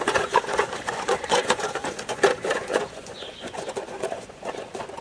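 Irregular crunching and rustling of steps on a sand arena, a horse's hooves and a handler walking around a burlap sack lying on the ground, getting quieter toward the end.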